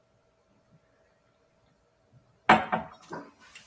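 Near quiet while the bourbon is sipped. About two-thirds of the way through there is a sudden sharp knock, the tasting glass meeting the stone counter, followed by brief breathy noises from the taster.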